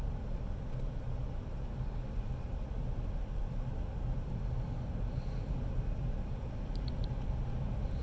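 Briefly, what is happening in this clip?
Steady low rumble of road and engine noise from a moving pickup truck, heard from inside the cab.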